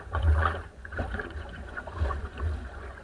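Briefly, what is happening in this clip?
Water rushing and slapping against the bow of a small wooden sailing dinghy under way, with irregular louder splashes as it meets the chop, over a fluctuating low rumble.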